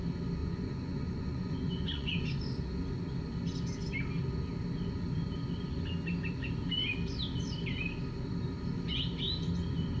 Helsinki Airport (HEL), Vantaa, Finland - Smoking room
Waiting for flight to Reykjavik, smoking room with artificial nature ambience. (XY, Sony PCM D50)